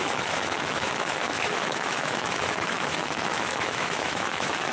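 Steady rain falling, with many sharp drop hits close to the microphone over an even hiss.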